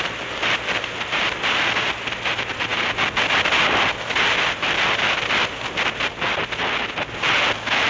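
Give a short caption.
Wind rushing and buffeting over the camera microphone on a moving motorcycle, a dense flickering hiss, with a faint steady low engine hum underneath.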